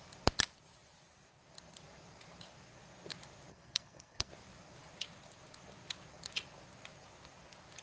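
Sharp, scattered clicks of roasted snail shells knocking against each other, the stone and a thin bamboo pick as the snails are handled and their meat is poked out. A pair of louder clicks comes about half a second in, then lighter clicks every half second or so.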